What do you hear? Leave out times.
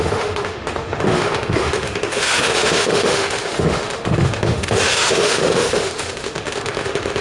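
Fireworks display: a dense run of rapid pops and crackles.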